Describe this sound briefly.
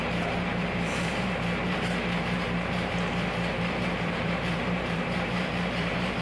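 A steady low hum with an even, faint pulsing.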